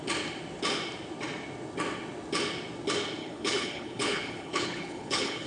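Metal being struck at an even pace, about twice a second, each hit sharp with a brief ring, over a steady background noise.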